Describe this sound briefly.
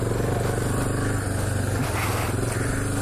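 Honda FourTrax ATV's single-cylinder engine running steadily as the quad is ridden over a rough dirt trail, with scattered knocks and rattles from the bumps.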